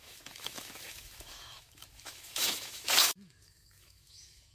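Rustling and crackling of dry leaves underfoot and underhand on a forest floor, with two louder bursts of rustling just before the sound cuts off abruptly, leaving a quiet background with a few faint ticks.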